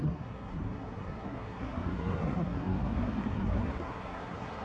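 Thunder rumbling over a steady hiss of rain, the deep rumble swelling about two seconds in and easing off near the end.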